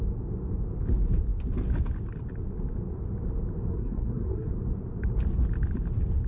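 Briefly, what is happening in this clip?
Steady low road and tyre rumble inside the cabin of a moving Tesla electric car, with no engine sound and a few faint clicks.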